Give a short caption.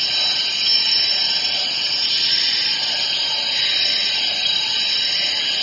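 Tropical rainforest morning ambience: a steady, high-pitched drone of insects such as cicadas.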